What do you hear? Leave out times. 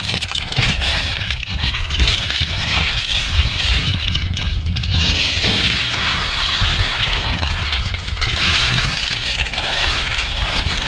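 Running shoes crunching and sliding step after step through loose rock scree, a continuous crackle of shifting stones over a low rumble.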